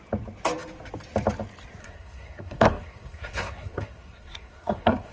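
Chef's knife cutting cooked lamb off the bone on a large metal tray: irregular knocks and taps of the blade and bones against the tray, starting about half a second in, some of them ringing briefly.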